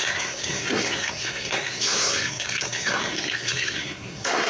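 A plastic spoon stirring a thin paste of ground black gram and water in a ceramic bowl: irregular wet sloshing with the spoon clicking and scraping against the bowl, louder near the end. The paste is being stirred smooth, with the lumps broken up.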